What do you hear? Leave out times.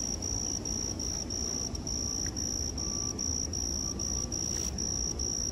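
Cricket chirping steadily in a high-pitched, rapid, even pulsing, over a low background rumble.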